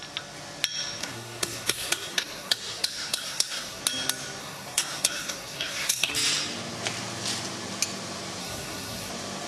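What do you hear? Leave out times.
Hand hammer blows on red-hot mild steel, forming a ring around a post set in the anvil: a quick run of strikes, each ringing briefly.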